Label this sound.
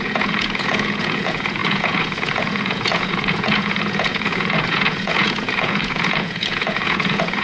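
spinning wheel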